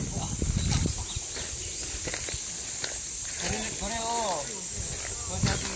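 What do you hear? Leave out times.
A steady high-pitched hiss from outdoor ambience throughout.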